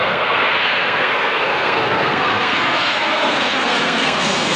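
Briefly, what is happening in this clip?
Boeing 737-800 jet airliner on landing approach.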